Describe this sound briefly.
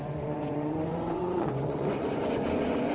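A car engine accelerating hard.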